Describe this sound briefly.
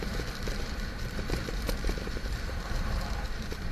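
Steady rush of wind and road noise from riding at highway speed in the rain, with scattered ticks of raindrops striking the camera.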